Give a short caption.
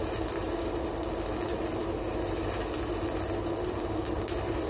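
Shielded metal arc (stick) welding with an E6013 rod on a small inverter welder: a continuous crackle and hiss of the burning arc, with frequent sharp pops.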